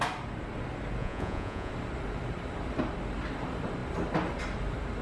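Steady, even background rush from an unseen machine or room ventilation, with a few light clicks and taps about a third of half a second in and again near the end.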